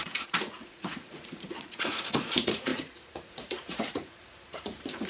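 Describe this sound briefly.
Magyar agar puppies' claws and paws clicking and scuffling on a wooden floor as they run and play.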